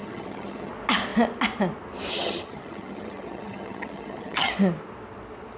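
A woman's small, stifled sneezes: four quick ones about a second in, then a sharp sniff, then two more a little past the middle.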